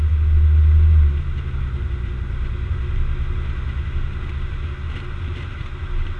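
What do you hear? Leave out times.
2012 Volkswagen Passat 3.6-litre VR6 running through Magnaflow mufflers, heard right at the tailpipe: a low exhaust rumble as the car drives slowly.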